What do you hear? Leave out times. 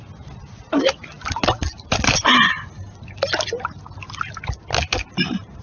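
Water splashing and sloshing in irregular bursts as a largemouth bass, held by the lip, is dipped and moved about in the water.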